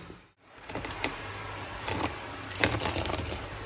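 A spatula scraping and clicking in a stainless steel mixing bowl of cocoa cake batter, with a few sharp taps in small clusters after a brief dropout about half a second in.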